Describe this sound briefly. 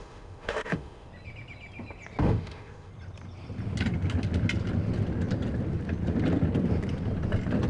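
Sharp knocks and thunks as a wheeled plastic cooler is handled at a pickup truck.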